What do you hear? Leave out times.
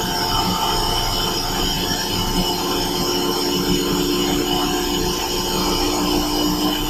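Shinko steam turbine being run up in speed on steam let in through its bypass valve.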